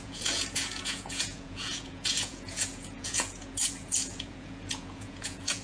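Cooked crab shell crunching and cracking as it is chewed and broken apart by hand, close to the microphone: sharp, irregular crackles a few times a second.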